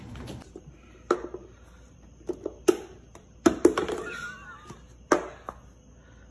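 A lidded drink cup knocked over and batted about by a cat on a hardwood floor: about half a dozen sharp knocks and clatters at irregular intervals.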